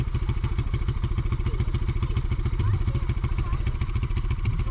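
Small engine of an off-road vehicle towing a wheeled seat, running steadily at low speed with a rapid, even putter. Now and then there is a low knock from the rig rolling over the dirt track.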